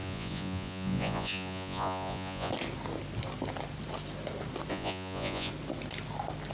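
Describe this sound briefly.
Close-up eating sounds: a chapli burger being bitten into and chewed, a series of short soft clicks and crunches.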